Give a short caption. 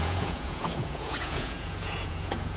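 Old car's engine running as the car drives off.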